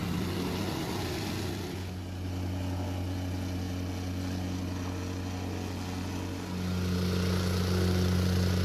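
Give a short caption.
Gas-engine plate compactor running steadily while it packs down a crushed-stone paver base.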